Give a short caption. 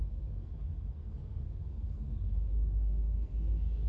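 Low, steady rumble of a car's engine and tyres on the road, heard from inside the cabin while driving.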